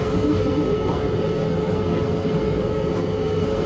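Steady drone inside a city bus, with a constant hum running under it.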